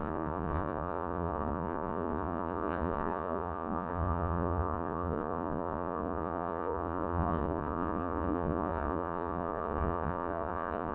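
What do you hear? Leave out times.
Water noise heard from a camera submerged in a pool during an underwater rugby game: a steady, muffled rush of water and bubbling from the swimmers' movement, with scattered faint clicks and knocks.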